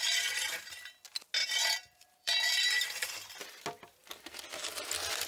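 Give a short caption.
Long metal tool scraping over the stone floor of a wood-fired oven, raking glowing embers with gritty scrapes and clinks in several short stretches.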